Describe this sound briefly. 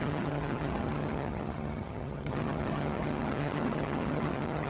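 Heavy naval guns firing in a bombardment: loud blasts that run into a long rolling rumble.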